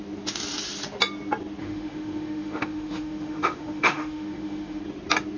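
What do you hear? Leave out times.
Electric arc welding on steel.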